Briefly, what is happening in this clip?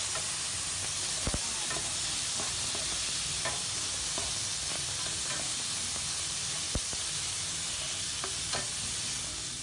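Pork pieces frying in their own rendered fat in a pan, sizzling loudly and steadily, with a few sharp clicks.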